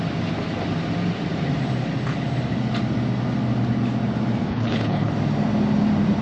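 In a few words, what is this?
vehicle engine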